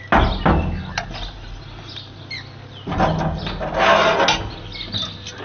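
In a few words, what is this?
camp oven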